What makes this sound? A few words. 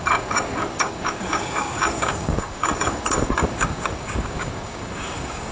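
threaded collar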